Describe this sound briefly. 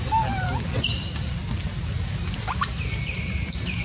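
High animal calls: several sharp squeaks that fall quickly in pitch.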